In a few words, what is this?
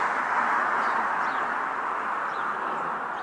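traffic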